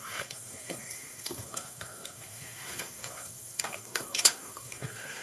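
Small metallic clicks and taps of a screwdriver and a small steel spring against the footpeg mount on a motorcycle's aluminium engine cover, as the spring is pressed into place. The clicks are scattered, with a cluster of louder ones about four seconds in.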